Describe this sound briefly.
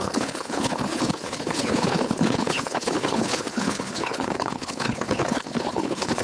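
A brood of ducklings crowding a metal feed dish in straw: a steady, dense patter of bills and feet tapping on the metal, mixed with the birds' peeping.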